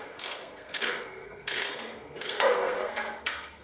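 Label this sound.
ratchet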